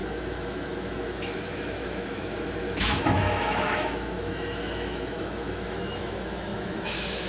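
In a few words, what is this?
hand dryer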